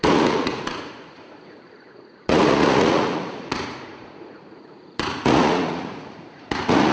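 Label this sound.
fireworks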